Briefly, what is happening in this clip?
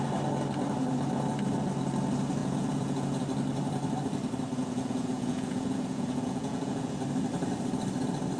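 A vehicle engine idling steadily, heard from inside the cab.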